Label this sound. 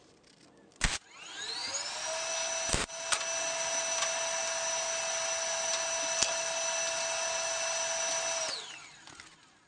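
electric motor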